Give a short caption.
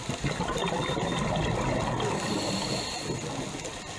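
Scuba regulator exhaust bubbles from a diver's breathing.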